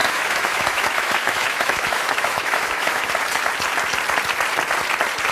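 Studio audience applauding: many hands clapping at once in a steady, dense patter.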